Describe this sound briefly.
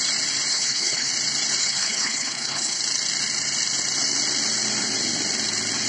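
Compact tractor engine driving a REMET F3-175 forestry mulcher that is shredding willow brush.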